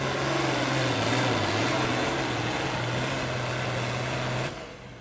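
International 966 pulling tractor's diesel engine running flat out under load while it drags a weight-transfer sled, with a steady held note. Near the end the engine is throttled back and drops sharply to a quieter, lower run, and a faint high whine falls away.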